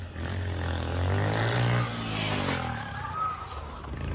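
A motor vehicle engine revving, its pitch climbing for about two seconds and then dropping away, with a rougher road-noise haze after it.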